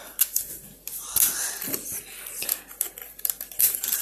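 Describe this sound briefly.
Lego bricks being handled and pressed together.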